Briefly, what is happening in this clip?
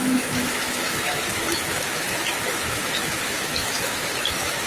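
Steady rain falling, an even soft hiss with scattered ticks of single drops.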